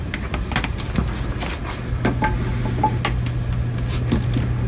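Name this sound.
PVC fittings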